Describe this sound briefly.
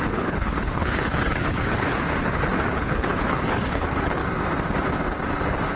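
Wind rushing over a helmet-mounted microphone on a moving motorcycle, with the bike's engine running steadily underneath.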